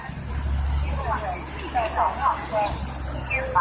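Steady low rumble of a bus engine idling, with people's voices around it.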